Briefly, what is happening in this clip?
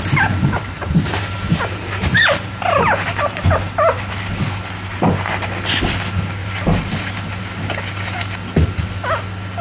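Young Yorkshire terrier puppies whimpering and squeaking.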